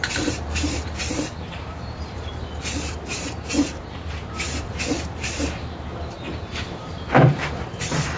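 Aerosol can of spray primer hissing in short, quick bursts, a light dusting coat, in runs with brief pauses between them. One louder short sound comes about seven and a half seconds in.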